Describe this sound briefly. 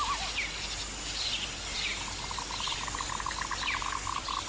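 Outdoor nature ambience of calling animals.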